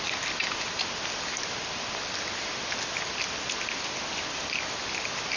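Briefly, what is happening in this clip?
Ragdoll cat eating crushed dry kibble softened with hot water.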